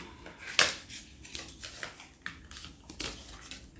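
A few light clicks and taps of small objects being handled, the sharpest about a second in.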